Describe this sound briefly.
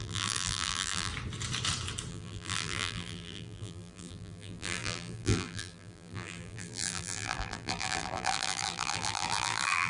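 Hands handling slime ingredients over a glass bowl as glitter is squeezed out of a cut balloon onto glossy slime. Bouts of rustling and crinkling come with a few sharp taps.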